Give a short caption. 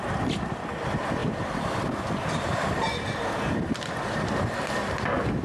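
Heavy truck rolling slowly over interlocking plastic floor panels and a steel grate: a steady engine and tyre rumble with irregular clatters and knocks as the wheels cross the panel joints.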